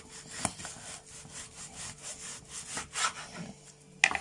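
Large kitchen knife sawing back and forth through a raw pork joint: a run of quick, rasping cutting strokes, with a few sharper knocks along the way.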